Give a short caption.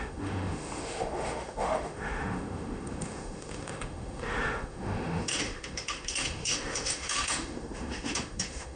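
Light metallic clicks and clinks as small screws and a hex key are handled and worked at the clamp of an aluminium AR-15 free-float handguard being fitted over the barrel nut. The clinks come irregularly.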